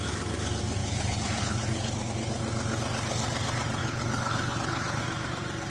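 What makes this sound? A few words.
freight train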